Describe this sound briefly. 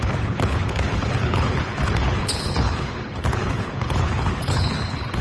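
Many basketballs dribbled on a hardwood gym floor, several players each bouncing two balls while jogging, making a dense, continuous, overlapping patter of bounces that echoes in the hall.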